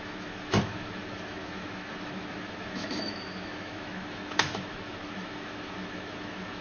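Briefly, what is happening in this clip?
Metal-turning lathe running with a part spinning in its chuck.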